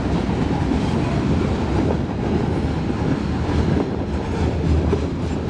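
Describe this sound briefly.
Covered hopper cars of a freight train rolling past close by: a steady rumble of steel wheels on rail with scattered clicks.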